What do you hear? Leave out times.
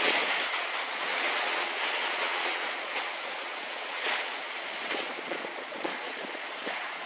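Rushing water and breaking waves along a sailing yacht's hull and wake at speed, mixed with wind.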